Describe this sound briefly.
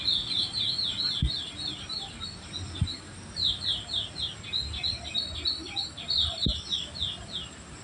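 A small bird singing long, rapid runs of short, high, down-slurred notes.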